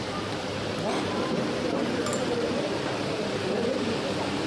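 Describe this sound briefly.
Indistinct chatter of several people talking at once over a steady hiss.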